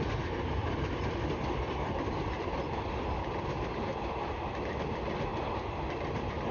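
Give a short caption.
Electric multiple-unit commuter train passing close by, its wheels clattering rapidly over rail joints.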